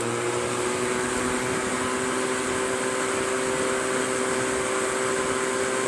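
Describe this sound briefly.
Tahoe Comfy box fan switched to high speed.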